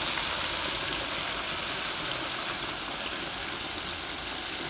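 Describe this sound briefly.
Flour-coated chicken pieces deep-frying in a pan of hot oil, sizzling steadily.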